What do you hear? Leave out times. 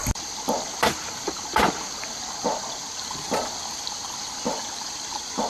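Scattered short knocks and clicks over a steady high insect chorus.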